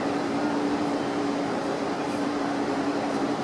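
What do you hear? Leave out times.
Metro train running, heard from inside the carriage: a steady rumble with a constant hum throughout.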